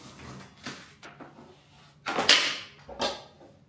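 A flat-packed mesh office chair's cardboard box being opened and its parts handled: a few light knocks and clunks, then a loud scrape a little over two seconds in and a shorter one about a second later.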